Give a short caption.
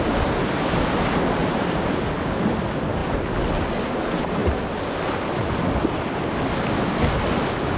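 Rushing whitewater rapids splashing around a kayak's bow, heard close up from a camera on the kayak.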